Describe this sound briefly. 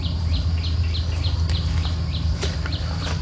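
Steady high-pitched insect drone.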